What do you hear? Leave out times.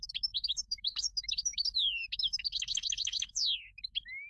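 European goldfinch singing.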